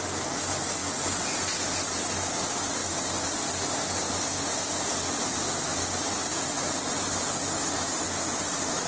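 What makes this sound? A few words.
spray gun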